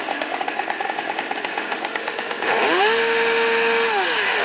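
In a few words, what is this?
chainsaw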